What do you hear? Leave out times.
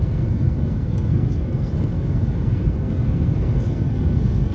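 Airbus A310 cabin noise as the airliner rolls along the runway: a steady low rumble of jet engines and wheels, with a faint steady hum above it.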